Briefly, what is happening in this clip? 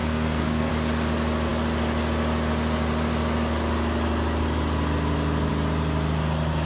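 Fishing boat's inboard diesel engine running steadily in the engine room.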